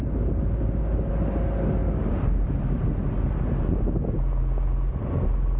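Strong gusty wind buffeting the microphone, with a steady low hum that comes in about four seconds in.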